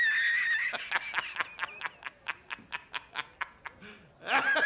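A person laughing: a high, wavering squeal, then a quick rhythmic run of short laughs, about five a second, fading, and a louder burst of laughter near the end.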